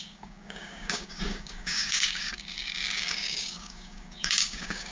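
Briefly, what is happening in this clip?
Loose 1/8-inch steel ball bearings clinking and rattling in a small metal tray as fingers pick through them, with single sharp clicks as balls are set into a greased bearing race.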